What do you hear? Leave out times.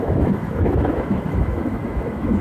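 Wind buffeting the microphone on a moving motorcycle: an uneven low rumble that swells and drops in gusts.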